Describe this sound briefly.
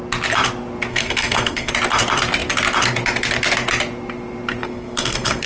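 Typing on a computer keyboard: quick runs of key clicks broken by short pauses, over a faint steady hum.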